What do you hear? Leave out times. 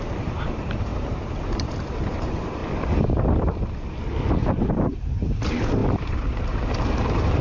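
Wind buffeting an action camera's microphone on a fast mountain-bike descent, mixed with the tyres rolling over a dirt trail and the bike's knocks and rattles over bumps.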